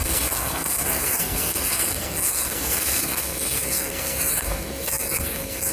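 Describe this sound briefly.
Sheep grazing on dry grass: faint scattered rustling and crunching with a few soft clicks. A high hiss swells and fades several times.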